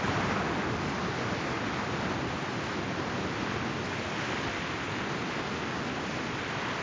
WATRWave small waves breaking at deadman's cove TK SASSMKH8020
A small inlet where waves come to a sandy beach and swirl around some rock formations.
Microphones: Sennheiser MKH 8020 in SASS
Recorder: Zaxcom Maxx
relaxing, shore, splash, ocean, nature, waves, water, beach, field-recording, sea, outside, slosh